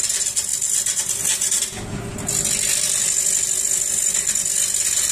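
Turning tool rough-cutting a long laminated timber post spinning on a wood lathe: a steady, hissing rip of shavings with a rapid rattling tick. The cut drops off briefly about one and a half seconds in, then resumes.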